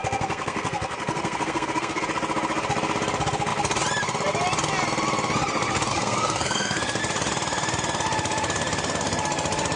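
Small engine of a motorised rail trolley running with a rapid, steady chugging as the cart travels along the track; it cuts in suddenly at the start.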